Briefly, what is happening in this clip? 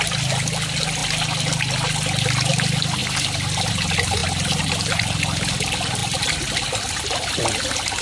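Running water trickling steadily.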